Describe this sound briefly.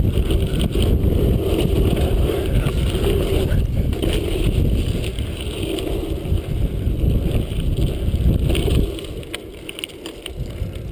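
BMX tyres rolling fast over a packed-dirt pumptrack, with wind rumbling on the helmet camera's microphone and scattered knocks from the bike over the rollers.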